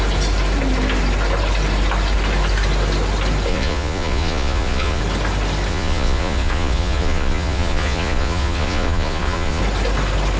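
Aquarium water trickling and bubbling from the tank's aeration, with scattered small ticks over a steady low hum.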